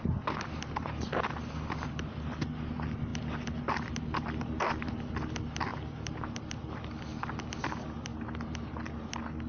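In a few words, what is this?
footsteps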